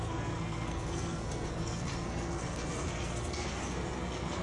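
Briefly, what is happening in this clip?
Inside a Scania OmniDekka double-decker bus under way, heard from the upper deck: the diesel engine runs with a steady low drone over road rumble and light rattles of the body.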